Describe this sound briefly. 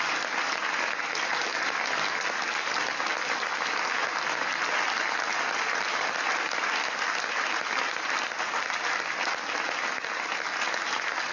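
Concert hall audience applauding steadily, dense continuous clapping.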